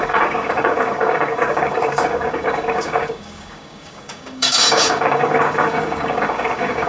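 Nargile (hookah) water base bubbling and gurgling as smoke is drawn through the hose: two long draws of about three seconds each, separated by a pause of just over a second, the second starting with a short sharp hiss.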